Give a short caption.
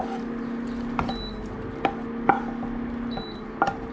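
Wooden spatula scraping cooked greens out of a nonstick pan into a steel container.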